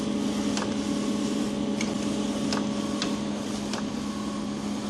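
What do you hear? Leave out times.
UV flatbed printer running while it prints the colour ink layer.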